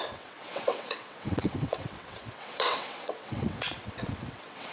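Two metal spoons tossing shredded Chinese cabbage salad in a small ceramic bowl, clinking against the bowl several times, loudest about three and four seconds in, with soft dull knocks in between.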